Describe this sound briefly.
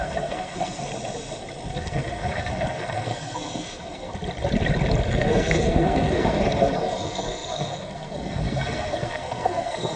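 Scuba regulator breathing underwater: exhaled bubbles rushing out in slow swells.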